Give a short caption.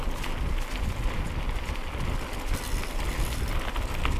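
Wind noise on the microphone of a mountain bike in motion, with rattling and knocks from the bike rolling over rough trail.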